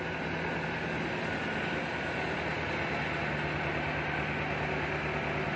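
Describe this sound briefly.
Horizontal band sawmill running steadily, its blade cutting through a very large log.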